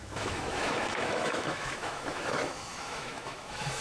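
Irregular rustling and scraping of a person moving through a narrow rock crawl space, clothing brushing and hands and feet shifting on stone, with a few light knocks.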